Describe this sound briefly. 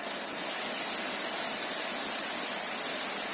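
Handheld electric core drill running steadily as its core bit cuts a hole through a brick wall: a constant high whine over an even grinding noise.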